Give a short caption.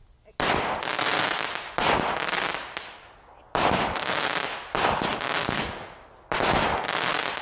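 A 'Crazy' firework barrage cake from the Supreme 6 pack firing volley after volley.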